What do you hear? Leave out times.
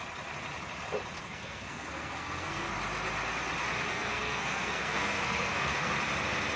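Diesel engine of a Hino AK3HR Ranger bus heard from inside the cabin as it pulls away.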